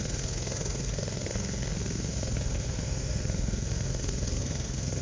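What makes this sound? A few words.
airplane engine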